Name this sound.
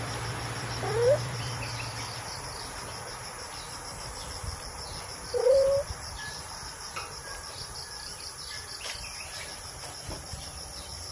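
cat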